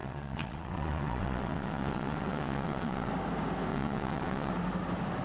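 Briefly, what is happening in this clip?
JCB backhoe loader's diesel engine running under load while the front bucket pushes and levels soil, its revs rising and falling several times.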